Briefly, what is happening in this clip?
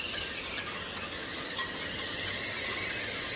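Storm wind screaming through the masts and rigging of moored sailboats: two steady, high-pitched whistling tones, the upper one wavering a little in pitch, over a constant rush of wind.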